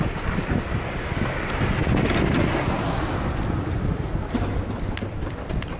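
A hand-pulled rickshaw rolling along an asphalt street, its wheels making a steady low rumble, with wind on the microphone and a louder swell about two seconds in.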